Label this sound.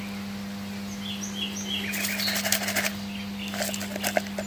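bird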